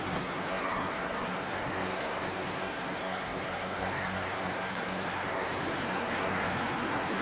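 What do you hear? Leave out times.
Steady outdoor city ambience on a camcorder microphone: a constant hiss of distant traffic with a low rumble, without distinct events.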